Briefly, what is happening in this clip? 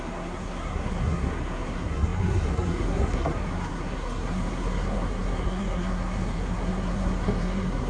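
Heavy diesel engine of earthmoving machinery running steadily.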